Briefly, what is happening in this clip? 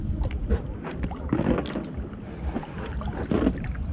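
Ivolga extended packraft being paddled.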